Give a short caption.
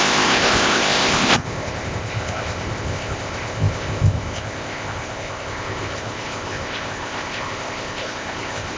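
Heavy rain and floodwater rushing through a city street: a loud, steady hiss.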